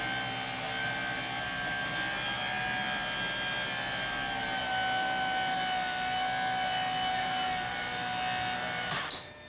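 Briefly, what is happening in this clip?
Saturn windshield wiper motor driving a stainless steel iris, its laser-cut blades sliding closed, with a steady mechanical whine made louder by a motor mount not yet isolated.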